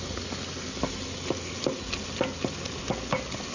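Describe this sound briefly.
Tomatoes, onions and curry powder sizzling in oil in a metal pot, stirred with a wooden spatula.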